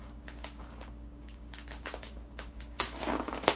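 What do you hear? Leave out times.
Clear cellophane gift wrap crinkling and rustling as it is handled around a basket, in irregular bursts, with scissors cutting ribbon.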